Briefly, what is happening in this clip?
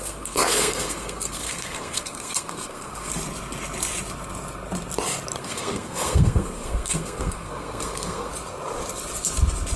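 Hard plastic parts of a Masters of the Universe Origins Skeletor action figure being handled as its clip-on armour is pressed back onto the torso: scattered small clicks and rubbing.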